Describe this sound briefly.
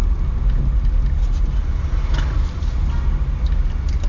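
Steady low rumble of a car being driven: engine and road noise.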